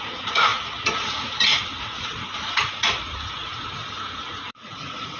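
Steel spoon stirring and scraping soya balls in a black kadai, with about five sharp scrapes in the first three seconds, over a steady sizzle of the balls frying in soy sauce, chutney and ketchup.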